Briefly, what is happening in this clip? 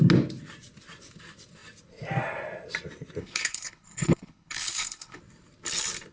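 Small metal tools and parts being picked up and set down on a wooden workbench: scattered clinks and knocks.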